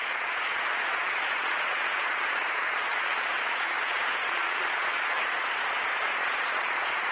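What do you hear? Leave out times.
A large crowd applauding.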